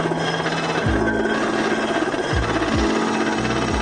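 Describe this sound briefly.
Disc sanding machine driven by a 2 HP three-phase electric motor, running with a steady hum.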